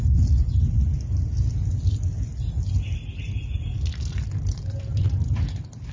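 Water pouring and splattering onto loose, freshly fertilized garden soil, a light watering. Loudest in the first second or so, then easing off.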